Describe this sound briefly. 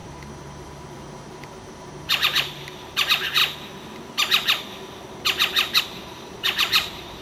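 An owl calling.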